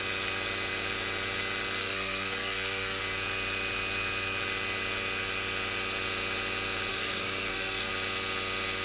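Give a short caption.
Paramotor engine and propeller running steadily at high power during a climb just after takeoff.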